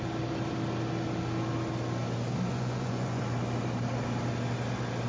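Steady hum of a powered-up Mazak Integrex 70YB CNC turning center standing idle, with no cutting, under a constant low tone. A higher tone stops about two seconds in.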